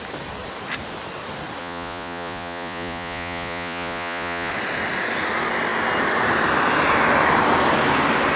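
A small airplane flying overhead, its engine sound swelling louder from about halfway through and peaking near the end as it comes closer. A single sharp click about half a second in.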